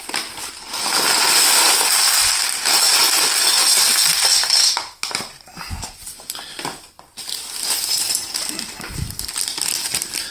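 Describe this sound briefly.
Loose plastic Lego Bionicle pieces rattling and clattering as they are tipped out of bags into a tray, mixed with the crinkle of the bags.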